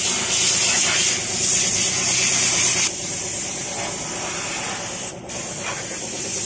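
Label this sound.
hiss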